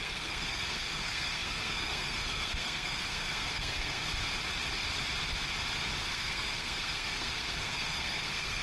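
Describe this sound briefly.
Steady rushing of a small rocky mountain stream cascading over rocks.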